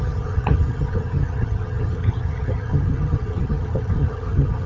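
Steady low hum and rumble of background noise, with a few faint clicks.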